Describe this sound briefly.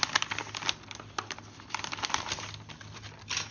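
Plastic potato-chip bag crinkling and rustling as it is handled and torn open, with two short pauses.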